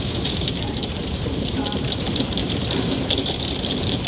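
Hail and heavy rain pelting the yard, plants and house: a steady, dense clatter of many small impacts, with a low rumble underneath.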